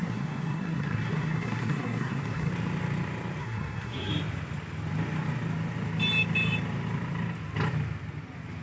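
A small vehicle engine running steadily while driving, with a short horn toot about three and a half seconds in and two more quick toots a couple of seconds later.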